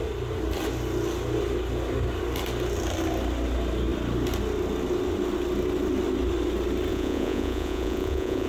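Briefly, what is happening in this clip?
Electric rotary carpet-cleaning machine running steadily on carpet for low-moisture cleaning: a constant motor hum over a low rumble.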